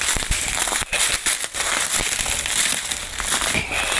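Footsteps through a woodland floor: irregular crackling of dry leaf litter and sharp snaps of dead twigs and branches underfoot, with rustling of bracken being pushed through.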